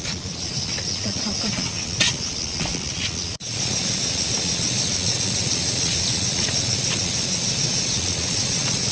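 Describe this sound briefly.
A steady, high, pulsing chorus of insects chirring in the background, with scattered short clicks and knocks from movement nearby.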